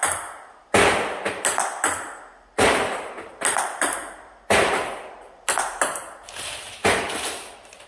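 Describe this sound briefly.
Table tennis ball knocking on the table and off a rubber-faced paddle during a forehand flick drill.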